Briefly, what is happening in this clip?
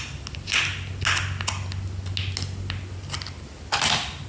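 Metal pick tool clicking and scraping against a small plastic pot as it digs out lumps of slime: a scatter of sharp ticks.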